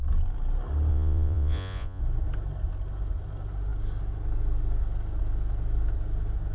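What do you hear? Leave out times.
A UAZ off-roader's engine running as it drives through tall grass.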